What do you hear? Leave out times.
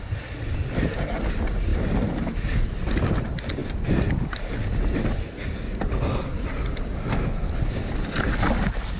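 Wind rushing over a helmet camera's microphone as a mountain bike descends a rough dirt trail, with a constant clatter of chain, suspension and tyres over bumps.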